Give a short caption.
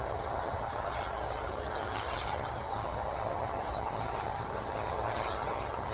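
Steady high trilling of insects, with scattered sharp metal clinks and taps as galvanized sheet-steel nest-box panels are handled and fitted together.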